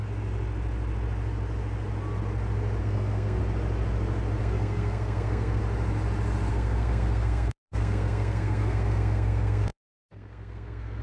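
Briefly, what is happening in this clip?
A steady low hum, strongest in the bass, that breaks off briefly a few times.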